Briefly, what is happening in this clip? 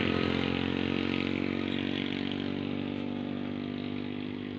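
A motorcycle engine running steadily at a low, even speed, slowly growing quieter.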